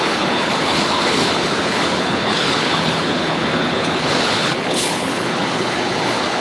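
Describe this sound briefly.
Steady din of a tractor assembly line: machinery running with a broad noise and faint steady hums.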